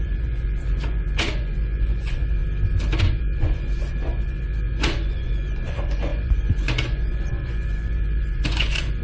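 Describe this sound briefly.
Apple slices being picked off a plate and laid into a paper-lined springform pan: scattered light taps and clicks at an uneven pace, over a steady background hum.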